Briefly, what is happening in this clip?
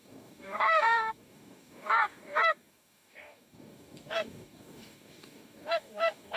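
Canada geese honking and clucking.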